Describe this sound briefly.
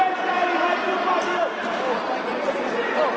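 Many voices of spectators and players talking and calling out at once in a gymnasium hall, overlapping into a steady hubbub with no single voice standing out.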